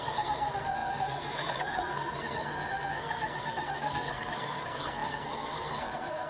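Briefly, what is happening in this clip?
Electric motor and gear drivetrain of an Axial SCX10 RC crawler whining close up, the pitch rising and falling over and over as the throttle changes on the trail.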